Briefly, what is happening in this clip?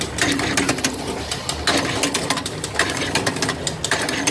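EE Electro Controls coil taping machine running, its rotating tape head wrapping yellow tape around small bobbin coils one after another: a continuous mechanical whir with a rapid, uneven stream of sharp clicks and a low hum that swells and fades in short cycles.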